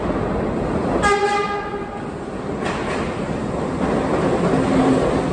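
New York City subway train rumbling into an underground station, growing louder as it approaches. It sounds one short horn blast about a second in.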